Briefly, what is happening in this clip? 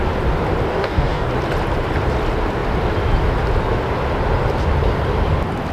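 Steady rushing of a high, fast-flowing river, with a low uneven rumble beneath.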